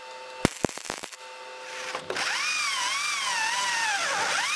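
Wire-feed welder arc crackling with scattered sharp pops. About two seconds in, an electric power drill starts boring through a steel plate, its motor whine rising and falling in pitch as the bit loads and frees.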